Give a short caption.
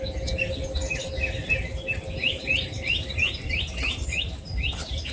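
Several songbirds singing in woodland: repeated high chirps and short trills, with a few faint knocks of wood being handled.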